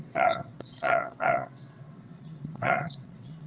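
A dog barking five times in short, separate barks over a low steady hum.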